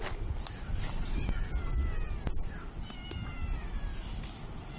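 A kitten meowing: thin, high-pitched meows that fall in pitch, about three of them. A few sharp snips of scissors cutting through fin spines, the loudest about halfway through.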